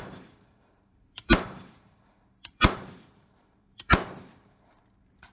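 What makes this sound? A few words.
rifle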